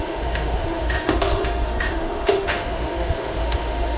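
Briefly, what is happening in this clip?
LaserStar iWeld 60-joule pulsed laser welder firing single pulses.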